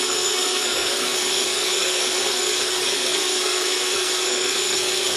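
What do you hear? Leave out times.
Portable table saw running at full speed, with a steady high motor whine, while PVC boards are cut.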